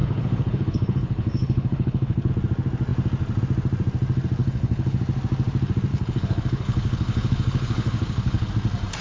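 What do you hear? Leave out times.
Motorcycle engine running in traffic, heard from the rider's own bike.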